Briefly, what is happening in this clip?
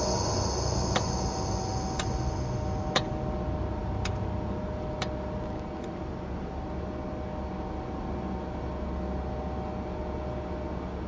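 A steady low rumble overlaid with a layer of high steady tones.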